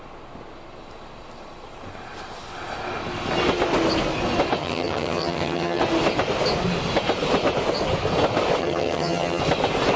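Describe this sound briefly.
Swiss electric passenger train coming out of the tunnel and passing close by.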